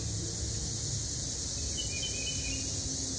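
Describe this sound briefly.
Outdoor garden ambience.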